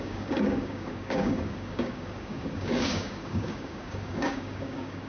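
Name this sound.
metal cover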